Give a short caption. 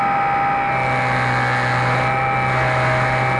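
HobbyZone Super Cub RC airplane's electric motor and propeller whining steadily, with airflow noise on the underwing camera's microphone.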